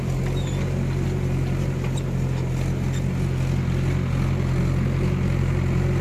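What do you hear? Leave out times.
Small tractor's diesel engine running steadily at a constant speed, heard close up from the driver's seat.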